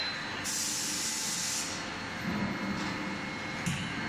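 Steady machine noise from an Anyang C92K 40KJ CNC hydraulic die forging hammer at work. A hiss lasts about a second shortly after the start, a light knock comes near the end, and a second, shorter hiss follows it.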